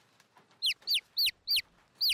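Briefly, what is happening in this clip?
Young chicks peeping.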